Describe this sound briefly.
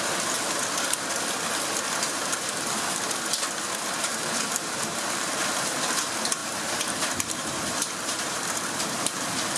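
Heavy storm rain pouring down in a steady, dense patter.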